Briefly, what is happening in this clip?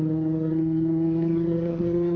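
Nissan GT-R R35's twin-turbo V6 through a full HKS exhaust. It holds a steady, slowly rising drone, is revved up and down a few times.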